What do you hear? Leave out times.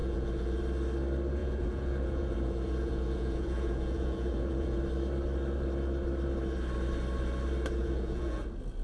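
Genie S-40 boom lift's engine running steadily, with a steady whine on top.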